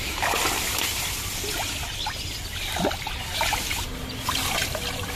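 Small irregular splashes and trickles of water as hands feel about in shallow muddy water among water plants, with a sharper splash about a second in.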